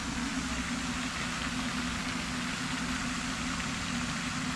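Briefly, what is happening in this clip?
A steady low mechanical hum, like an engine idling, under an even hiss.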